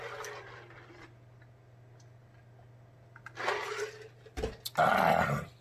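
A man eating and drinking: gulping from a large glass jar, a thump as it comes down, then a loud gruff breathy exhale about five seconds in. A low steady hum runs underneath.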